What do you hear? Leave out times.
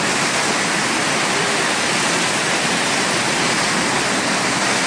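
Whitewater of a river standing wave rushing steadily and evenly, with no change in level.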